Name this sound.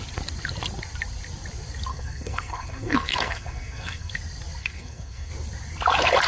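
water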